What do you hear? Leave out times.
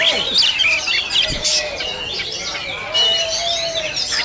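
Oriental magpie-robin (kacer) singing at close range.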